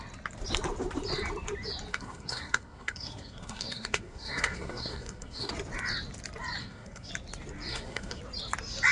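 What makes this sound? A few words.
crow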